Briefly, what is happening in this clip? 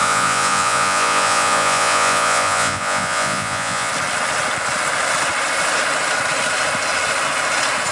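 New Holland TS115 tractor engine running steadily under load while it pulls a power harrow through the soil.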